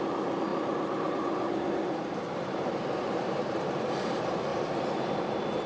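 Radio-controlled model vehicles running: a steady, dense engine-like drone of many tones, shifting slightly about two seconds in.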